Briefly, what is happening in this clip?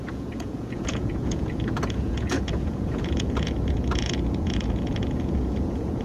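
Steady low rumble of a car's engine and tyres heard from inside the cabin while driving, with scattered small clicks and rattles throughout.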